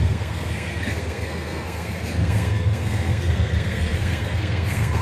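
Freight train's coal hopper cars rolling past close by: a steady, loud low rumble of steel wheels on the rails.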